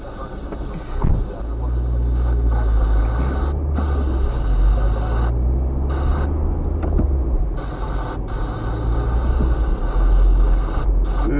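A car's engine and road noise heard from inside the cabin as the car pulls away from a standstill and drives along a wet street, the engine note shifting in steps a few times. A single sharp knock about a second in is the loudest sound.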